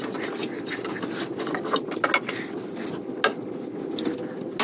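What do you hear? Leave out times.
Scattered light clicks and knocks from the wooden seat and cast-iron frame of a restored school desk being handled and folded.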